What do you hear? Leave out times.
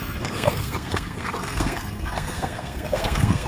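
Water sloshing and trickling, with scattered small splashes and knocks.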